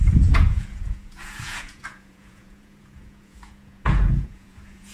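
Heavy thumps and knocks of a person climbing up onto a wooden kitchen worktop: a loud bump right at the start and another about four seconds in, with a faint steady hum between them.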